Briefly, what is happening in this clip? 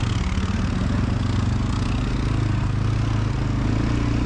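ATV (quad bike) engine running while riding, its pitch rising and falling with the throttle.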